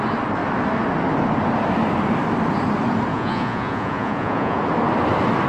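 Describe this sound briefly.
Road traffic: cars driving past on a wet road, a steady tyre noise that swells and fades as vehicles go by.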